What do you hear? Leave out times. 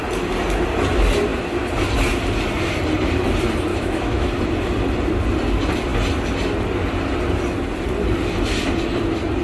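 Diesel railcar running, heard from inside at the cab: engine drone and rail rumble that fade as the train slows into a station.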